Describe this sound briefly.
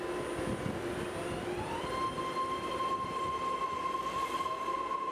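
BART train standing at the platform with a steady electrical hum.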